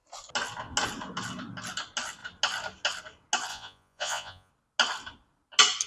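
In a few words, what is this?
ratchet wrench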